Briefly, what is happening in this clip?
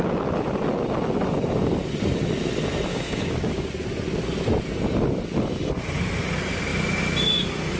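Motorcycle engines running close by in town traffic.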